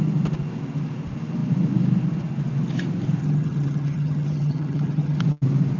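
Steady low background rumble, with a few faint clicks; it cuts out for an instant near the end.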